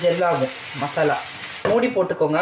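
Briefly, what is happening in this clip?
Chopped onions sizzling as they fry in oil in a nonstick pan, stirred with a wooden spatula as they soften toward brown.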